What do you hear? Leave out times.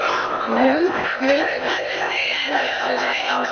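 Crowd chatter in a large hall: many voices, mostly women's, talking over one another at once with no single voice standing out.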